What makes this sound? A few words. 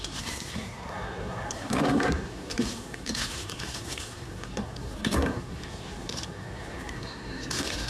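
fruit peels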